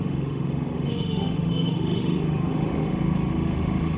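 A small engine running steadily with a low, even drone, typical of a motorcycle or motor rickshaw close by.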